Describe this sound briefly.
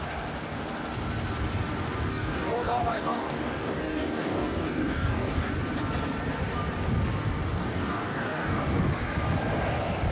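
Steady aircraft engine noise on an airfield, with people's voices in the background.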